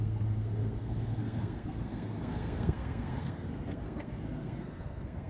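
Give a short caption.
2007 Nissan Navara pickup's diesel engine idling steadily.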